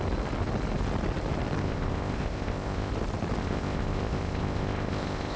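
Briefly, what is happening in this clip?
3DR Solo quadcopter's electric motors and propellers buzzing steadily, with wind noise on the microphone.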